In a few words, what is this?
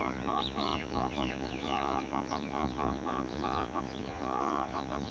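chicken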